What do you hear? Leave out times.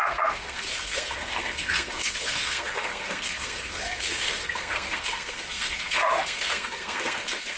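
Small dogs giving short, high barks and yips in scattered bursts, some in quick pairs, over a steady hiss and brief splashes of water.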